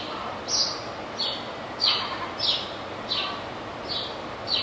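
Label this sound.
bird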